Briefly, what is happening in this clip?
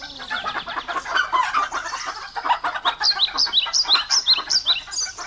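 Domestic chickens clucking continuously, with small birds giving quick, high chirps that fall in pitch and repeat.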